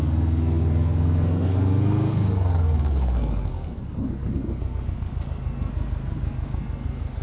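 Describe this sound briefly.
Subaru Impreza WRX STi's turbocharged flat-four engine idling with an even, pulsing exhaust note at the tailpipe.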